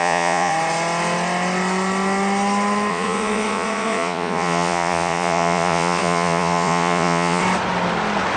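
2001 Ford Focus ZX3's 2.0-litre four-cylinder engine, breathing through aftermarket headers and a full exhaust, accelerating under load as heard from inside the cabin. The exhaust note climbs steadily, drops in pitch at a gear change about four seconds in, and climbs again. Near the end it eases off into tyre and road noise.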